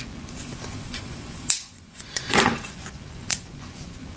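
Four sharp clicks and snaps of an LED bulb's plastic housing being pried apart with pliers and fingers, the loudest, with a short rattle, about two and a half seconds in.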